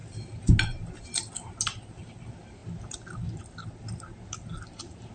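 A man chewing a mouthful of sub sandwich, with wet mouth clicks and smacks. A few sharper clicks come about a half and one and a half seconds in.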